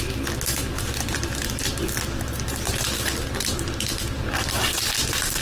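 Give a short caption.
Plastic shrink wrap on a trading-card box crinkling and tearing as it is cut and pulled off by hand, in irregular crackles and rustles.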